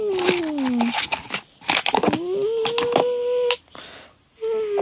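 A whining tone in the manner of a garbage truck's hydraulics, with light clicks and rattles from the plastic toy garbage truck's hopper as it is worked by hand. The whine glides down in pitch, rises and holds for over a second, then starts high and glides down again near the end.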